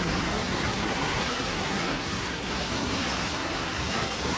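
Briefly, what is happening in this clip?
Steady wind on the microphone over the wash of waves.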